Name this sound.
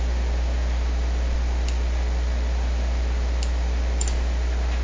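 computer mouse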